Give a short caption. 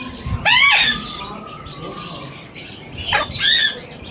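African grey parrot whistling and calling: a string of short whistled notes.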